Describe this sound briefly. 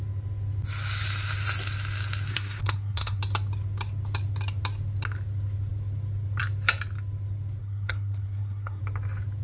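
Home kitchen food-prep sounds: a spoon and other utensils clinking and tapping on a ceramic bowl and glass containers, over a steady low hum.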